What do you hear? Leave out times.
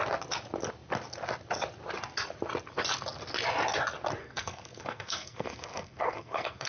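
Close-miked chewing and mouth sounds of a person eating biryani by hand: a continuous run of wet smacks and clicks.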